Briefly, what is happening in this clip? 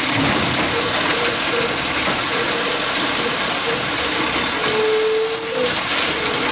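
Automated side-loader garbage truck running at the curb, its hydraulics whining on and off while the arm works.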